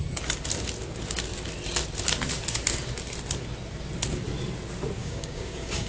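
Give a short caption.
Small sachet of ground black pepper crinkling as it is handled and torn open by hand.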